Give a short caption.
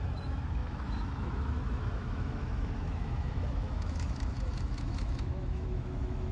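Truck engine running with a heavy, steady low drone.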